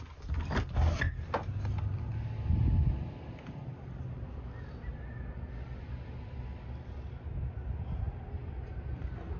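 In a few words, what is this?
door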